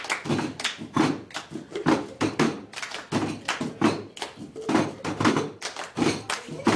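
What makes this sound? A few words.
clapping and singing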